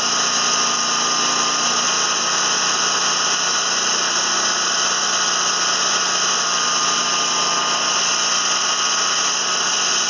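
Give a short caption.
Timberking 2000 band sawmill's engine running steadily.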